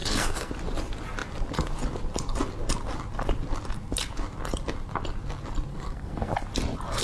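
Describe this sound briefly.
Close-miked eating of a flaky egg tart: crisp bites into the pastry shell and crackly chewing, many small crunches throughout.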